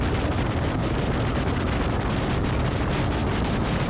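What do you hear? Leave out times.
Wind rushing over the microphone of a Suzuki Raider 150 Fi ridden at about 100 km/h.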